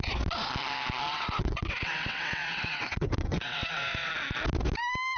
Speech > Solo speech
Girl Screaming & Screeching
clicking, screaming, screeching